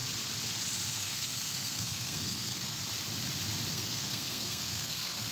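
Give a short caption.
Heavy rain pouring down onto a flooded street: a loud, steady hiss.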